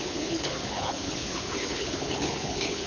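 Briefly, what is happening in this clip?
Chili, garlic and fermented soybean paste frying in oil in a wok, sizzling steadily while a metal spatula stirs and scrapes the pan with occasional clicks.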